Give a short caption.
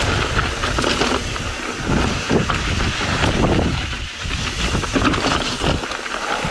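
Wind buffeting an action camera's microphone over a mountain bike riding down a rocky dirt singletrack. The tyres rumble over dirt and gravel, and the bike gives repeated short knocks and rattles as it crosses rocks.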